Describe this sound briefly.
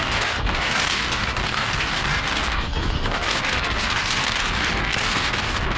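Wind buffeting the microphone of a moving car, a steady rush over a low rumble, with a few brief louder gusts.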